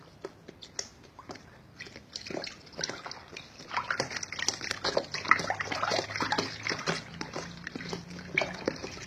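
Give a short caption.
Foamy water sloshing and splashing in irregular bursts, with animal-like whimpering sounds mixed in.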